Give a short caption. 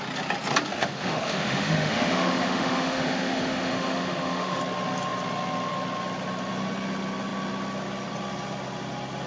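Valpadana 4655 compact tractor engine working under load while pulling a moldboard plough through turf.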